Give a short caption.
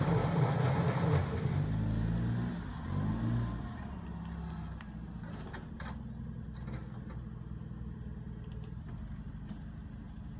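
Christmas-tree baler's electric motor running as its ring spins, wrapping twine around the tree.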